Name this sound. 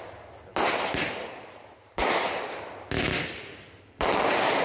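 firework cake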